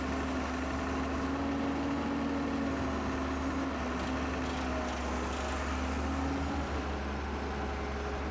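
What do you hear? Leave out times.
Hyundai Robex 1300W wheeled excavator's diesel engine running steadily under hydraulic load while it digs sand.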